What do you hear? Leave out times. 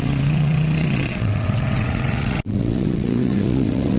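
A motor vehicle on the move: its engine runs steadily under road and wind noise.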